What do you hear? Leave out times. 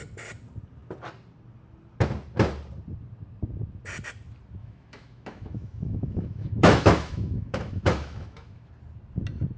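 Metal Ford 4R70W transmission parts knocking and clanking against each other and the workbench as they are handled during a teardown: about a dozen sharp, irregular knocks.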